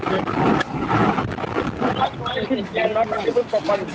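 Speech over a video call, muffled and distorted so that the words cannot be made out.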